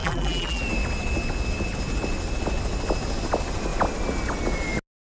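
Loud steady rumble of an aircraft in flight, with a thin high whine that slides slowly down in pitch and faint scattered ticks; it cuts off abruptly shortly before the end.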